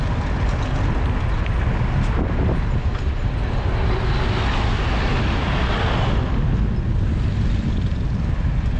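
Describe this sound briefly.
Road traffic: a constant low rumble with vehicles passing close by, each rising and fading.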